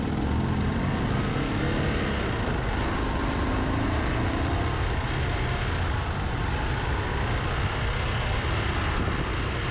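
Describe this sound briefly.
Road traffic heard from a moving vehicle: a steady engine drone with road noise.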